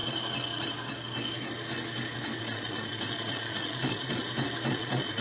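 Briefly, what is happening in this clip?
Metal lathe running under a cut on a steel workpiece.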